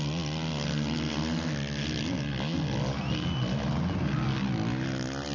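450cc four-stroke motocross bike engines racing past, revving hard, their pitch repeatedly rising and falling with the throttle and gear changes.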